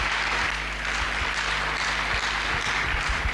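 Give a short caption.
Congregation applauding, many hands clapping together, starting suddenly and keeping on steadily.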